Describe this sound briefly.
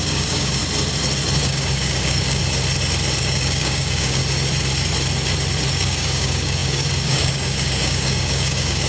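ProCharger-supercharged 6.2 L LS V8 in a Mazda RX-7 running.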